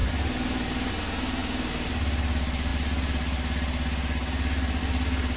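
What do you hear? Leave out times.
Hero XPulse 200 4V's single-cylinder engine idling just after a cold start, warming up after standing unused for a month.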